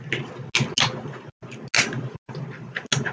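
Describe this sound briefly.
Shellfish shells being cracked and picked apart by hand: irregular sharp cracks and clicks.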